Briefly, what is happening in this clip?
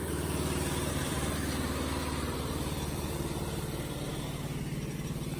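Small 6.5 hp single-cylinder engine running steadily under load as the tractor's tyres spin and dig through mud, throwing dirt.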